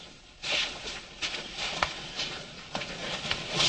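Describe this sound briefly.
Knocks and clicks of a door being handled and footsteps on the floor, over a light hiss.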